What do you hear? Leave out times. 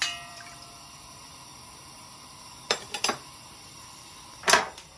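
Scattered clinks and knocks of metal cookware and utensils being handled.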